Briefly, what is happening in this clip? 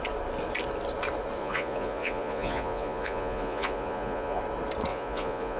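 Close-miked chewing of boiled pork slices.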